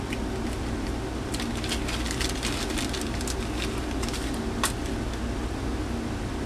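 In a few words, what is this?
machine hum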